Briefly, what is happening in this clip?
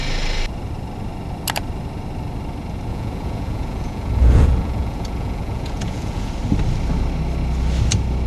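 Car engine idling with a low steady hum.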